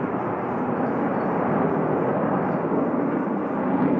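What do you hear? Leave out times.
Sukhoi fighter jet's engines in flight, loud and steady.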